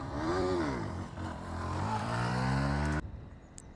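Motorcycle engine revving, its pitch rising and falling and then climbing again. A little over three seconds in, the sound cuts off abruptly and a much quieter engine sound remains.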